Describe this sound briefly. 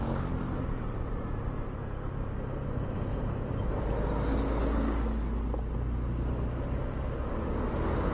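Honda scooter's engine running on the move under wind and road noise.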